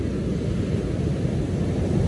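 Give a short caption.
Heavy ocean surf after a storm: waves breaking and washing up a sandy beach in a constant low rumble.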